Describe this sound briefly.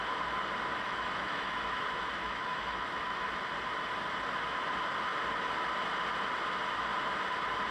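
Steady rushing airflow noise of a Zugvogel 3a glider in gliding flight, with a thin steady whistle running through it.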